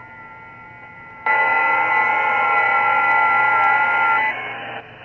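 FT8 digital-mode signals received on the 20 m band through an Icom IC-7300's speaker: several steady tones over hiss. About one and a half seconds in, the radio's AGC is switched off and the receiver audio jumps suddenly much louder, then falls back in two steps near the five-second mark.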